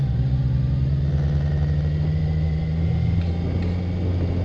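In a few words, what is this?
motorcycle engine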